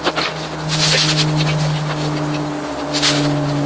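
Mini-split outdoor unit being lifted and set down onto a metal wall bracket: a few short scuffs and rustles of handling. A steady low hum runs underneath.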